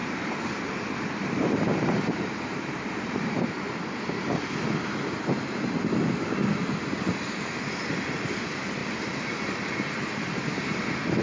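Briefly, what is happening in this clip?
Freight train of tank cars rolling past, steel wheels rumbling along the rails with irregular clicks and clatter.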